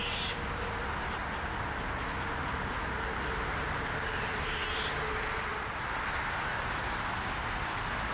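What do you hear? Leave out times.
Steady rushing roar of nearby interstate traffic.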